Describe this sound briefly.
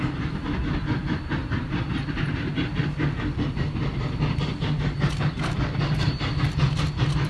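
Steam train running.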